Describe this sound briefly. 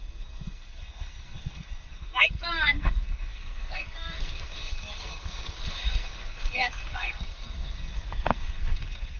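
Shallow stream water running and splashing around inner tubes drifting downstream, with a steady low rumble on the action camera's microphone.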